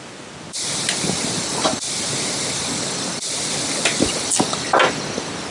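A few faint clicks and rustles of small wires and a plastic-cased circuit board being handled, over a steady background hiss that begins about half a second in.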